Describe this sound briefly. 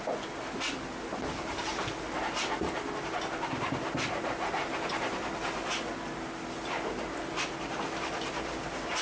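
Paintbrush working oil paint on a stretched canvas: irregular brushing with light taps, over a faint steady hum.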